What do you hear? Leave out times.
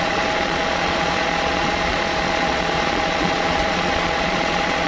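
Band sawmill machinery running steadily.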